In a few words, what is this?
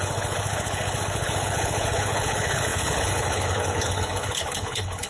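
small engine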